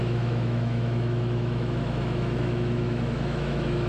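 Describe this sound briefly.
Scag V-Ride II stand-on mower running steadily while cutting grass.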